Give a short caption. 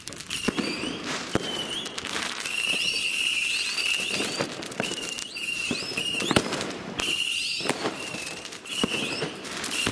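Consumer firework batteries and single shots, linked by fuse, firing one after another: a long run of launch pops and bursting bangs, with a high whistling that comes and goes between them.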